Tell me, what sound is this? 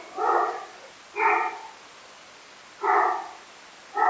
Dog barking. Visit the website and have fun.